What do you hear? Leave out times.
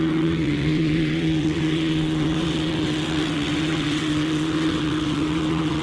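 Super stock pulling tractor's diesel engine held at full throttle under load, a loud, steady high pitch that wavers slightly.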